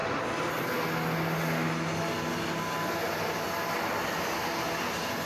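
Steady, loud drone of shipyard machinery aboard a ship under construction: a dense noise with a low hum running through it.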